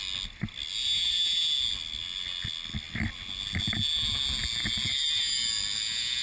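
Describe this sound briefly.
Avet 80 big-game reel's drag screaming as a hooked shark strips line off it, a steady high-pitched whine. It is broken by several sharp thumps and knocks.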